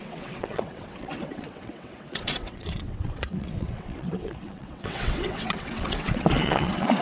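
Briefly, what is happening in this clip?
Surf washing against shore rocks with wind buffeting the microphone, under scattered clicks and rattles of pliers, a fish grip and a landing net being handled to unhook a fish.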